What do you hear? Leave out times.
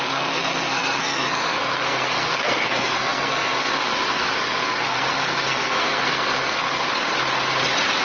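Garbage truck's diesel engine running steadily.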